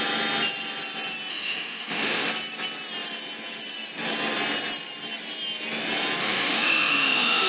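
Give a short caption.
Dremel rotary tool with a cutoff wheel running at high speed, grinding a flat edge onto a typewriter's steel margin rack to cure overbanking, where the margin stop hops over the rack.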